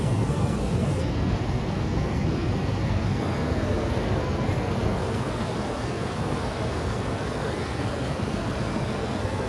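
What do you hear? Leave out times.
Waterfall pouring: a steady, dense rush of falling water.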